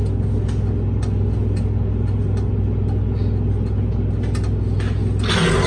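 Steady low hum in a small room with faint light clicks scattered through it, then a brief louder rustling noise about five seconds in.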